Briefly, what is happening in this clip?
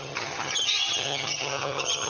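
Badminton doubles rally.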